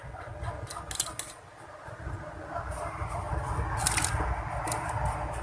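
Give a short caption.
Sharp clicks and light knocks of hands handling a stand fan's bare motor.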